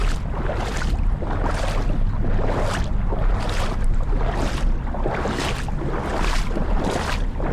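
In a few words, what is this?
footsteps in water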